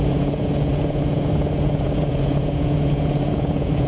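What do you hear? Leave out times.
RotorWay 162F kit helicopter in flight, heard from inside its cockpit: the piston engine and rotors drone steadily at one constant pitch, with a low rumble underneath.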